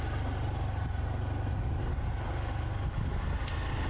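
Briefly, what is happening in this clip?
Motorbike engine running steadily under way on a rutted, muddy dirt road, a loud, even low drone.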